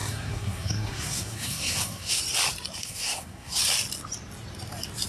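Dry rustling and crackling with a run of short scrapes from about one and a half to four seconds in, as of movement through dry leaf litter, over a steady low hum.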